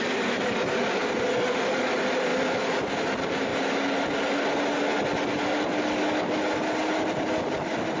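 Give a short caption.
EN57 electric multiple unit running along the line, heard from on board: rail and running noise, and a motor whine whose tones climb slowly in pitch as the train gains speed.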